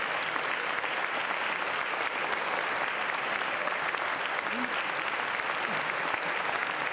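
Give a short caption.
Audience applauding steadily.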